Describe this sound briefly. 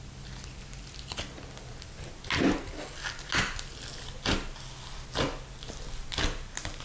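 Hands kneading and pulling clear slime mixed with clay and glitter. It makes irregular sticky clicks, pops and short tearing crackles as the slime is pressed and pulled apart.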